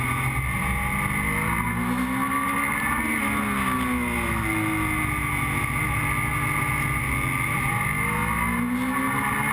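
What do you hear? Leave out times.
Motorcycle engine pulling hard through a series of bends, its pitch rising and falling several times as it is revved and eased off, under steady wind and road noise.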